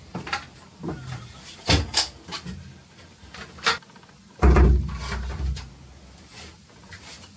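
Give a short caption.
Irregular knocks, rubs and bumps of close handling.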